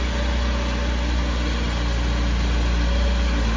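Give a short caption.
Heavy diesel engine of earthmoving machinery running steadily with a low drone, its note dropping and picking up slightly a few times.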